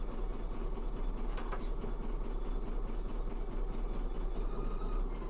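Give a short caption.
Computerised embroidery machine stitching out a freestanding-lace star design, its needle mechanism running steadily at speed.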